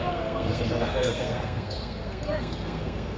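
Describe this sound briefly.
Basketball game in a large, echoing gym: the ball bouncing and players and spectators calling out.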